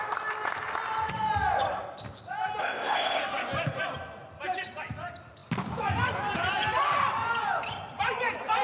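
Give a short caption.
Indoor volleyball play in a large hall: repeated sharp hits of the ball, mixed with players' shouts and calls.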